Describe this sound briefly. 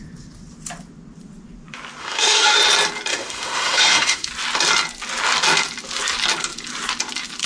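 Shelled raw peanuts sizzling in butter in a cast iron skillet, stirred and scraped around with a metal spatula, rattling and scraping in two long bouts. A steady low hum runs underneath.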